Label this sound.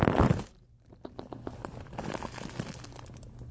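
plastic packaging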